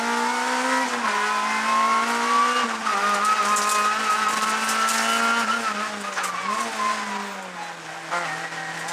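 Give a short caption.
Honda Civic rally car's four-cylinder engine, heard from inside the cabin, being driven hard up through the gears.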